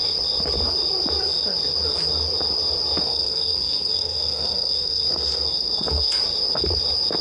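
Night insects chirping: a steady high trill with a second, evenly pulsing chirp just below it, and a few soft knocks scattered through.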